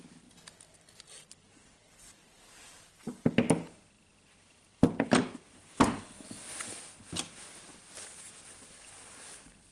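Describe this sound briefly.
Small metal parts from a DeWalt 18V brushless drill's planetary gearbox (gears, ring gear and loose pins) clicking and clinking as they are handled and set down. The sound is an irregular string of a dozen or so separate sharp clicks and knocks with quiet rustling between them.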